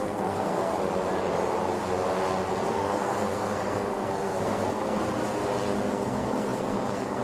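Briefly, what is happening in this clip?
A pack of Rotax Micro Max two-stroke kart engines racing, many engine notes overlapping and rising and falling in pitch.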